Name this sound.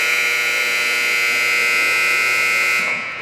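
buzzer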